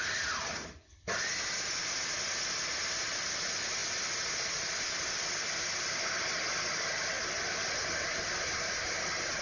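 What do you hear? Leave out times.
Electric food processor motor grinding rice into flour, running steadily.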